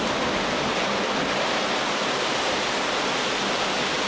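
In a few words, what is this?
heavy rain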